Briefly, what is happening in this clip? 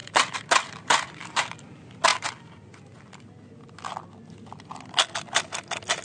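A small plastic candy container being handled: a run of sharp plastic clicks and cracks as its cap is worked open.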